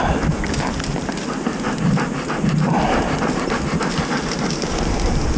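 Labrador retriever panting hard, mixed with crunching snow and crackling dry cattail stalks.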